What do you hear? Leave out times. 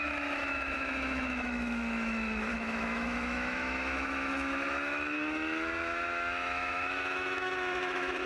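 Race superbike engine at speed, heard from a camera mounted on the bike.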